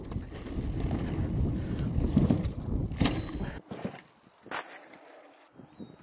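Wind buffeting a helmet camera and tyres rolling over a dirt trail as a mountain bike rides downhill: a loud, steady rumble. It cuts off sharply about three and a half seconds in, leaving a much quieter stretch with a few faint clicks.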